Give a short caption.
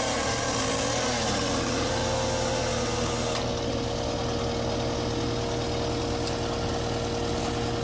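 Caterpillar compact track loader's diesel engine running.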